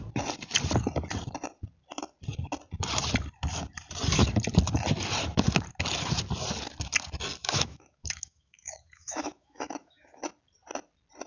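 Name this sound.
chewing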